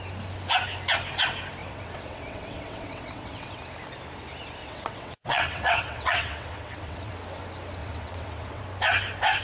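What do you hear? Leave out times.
A small fluffy dog barking at a skunk in quick volleys of short, high barks, five bursts of two to six barks with pauses between. A steady low hum runs underneath.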